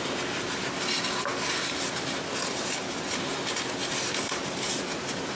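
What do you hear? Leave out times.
Printed copy paper being folded and creased by hand: soft rustling and rubbing, broken by short sharp crackles of the paper.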